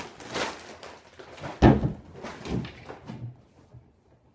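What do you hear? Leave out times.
Plastic wrapping rustling as it is pulled off a footstool cushion.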